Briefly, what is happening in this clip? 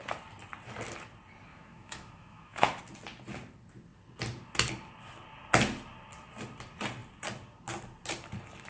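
A large mass of homemade glue slime being stretched, slapped and pressed by hand on a wooden tabletop: an irregular run of sharp slaps and clicks.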